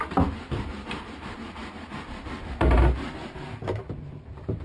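Handling noises: rubbing and a few wooden knocks, with one loud, heavy thump about three seconds in.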